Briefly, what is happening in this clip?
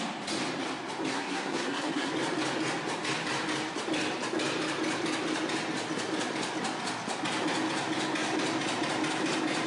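Svoboda 15 tractor's single-cylinder engine running just after being started by hand on its flywheel, firing in a steady, rapid knocking beat that swells and eases slightly from time to time.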